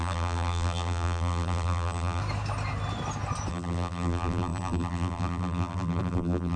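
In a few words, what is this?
diesel engine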